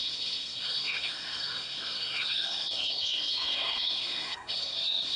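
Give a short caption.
Chorus of insects and frogs.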